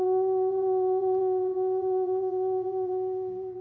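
A bassoon holding one long high note alone at a steady pitch, tapering off and stopping near the end.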